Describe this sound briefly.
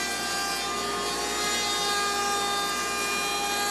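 Table-mounted router running with a steady high whine while its bit cuts the edge of a knotty pine cabinet door fed along the fence.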